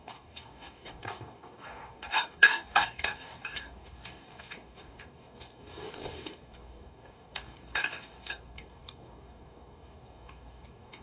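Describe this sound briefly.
Eating kimbap and ramyeon: chewing.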